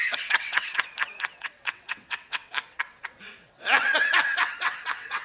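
A man laughing hard in a high-pitched, squealing laugh. It opens with a long held shriek, then breaks into rapid 'ha-ha' pulses about five a second, with another long squeal near the middle.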